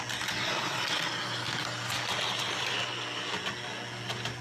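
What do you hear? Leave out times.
Lionel prewar 616 Flying Yankee O-gauge model train running on three-rail tinplate track: a steady electric hum with rapid clicking of wheels and pickup shoes over the rails.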